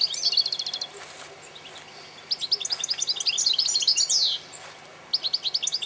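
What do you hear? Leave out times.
European goldfinches singing.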